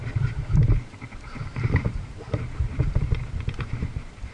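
Water slapping against a small boat's hull, with knocks and bumps from movement in the boat; the loudest thump comes about half a second in.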